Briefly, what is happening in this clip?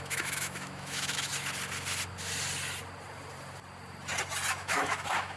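Cloth rag rubbing satin wipe-on polyurethane onto the varnished wood of a model kayak, in faint strokes.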